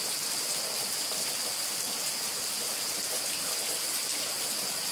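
Heavy rain falling steadily on the yard and plants, an even hiss with no break.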